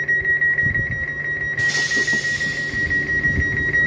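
A passenger coach's door-closing warning signal: a continuous high-pitched beep. About two seconds in, a hiss of air joins it as the door closes.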